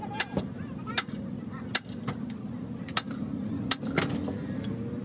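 Hand hammer striking a steel bracket resting on a wooden block, about seven sharp, unevenly spaced blows, over a steady low hum.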